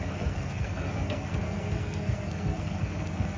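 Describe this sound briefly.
Pots simmering on the stove, a steady bubbling hiss over a low hum.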